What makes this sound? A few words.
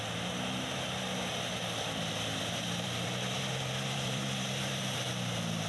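motorcycle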